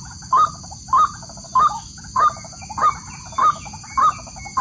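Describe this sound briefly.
White-breasted waterhen calls.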